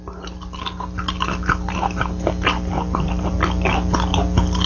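Close-up chewing of raw beef dipped in egg yolk: many small wet clicks and smacks of the mouth, getting gradually louder, over a steady low hum.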